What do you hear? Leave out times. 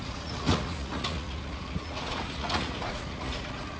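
CCC cab-over garbage truck with a Wayne Curbtender body collecting trash at the curb: the engine runs under a steady whine, with a series of knocks and bangs as the lifting arm handles carts.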